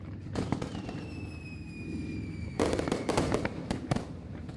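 Fireworks display: aerial shells bursting with sharp bangs, one a little under half a second in and then a rapid run of crackling bangs about two and a half seconds in, the loudest part. A thin high whistle slowly falls in pitch through the middle.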